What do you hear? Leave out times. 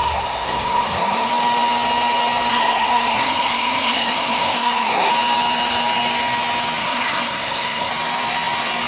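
Handheld electric hair dryer running steadily: a rushing hiss of air with a thin steady motor whine.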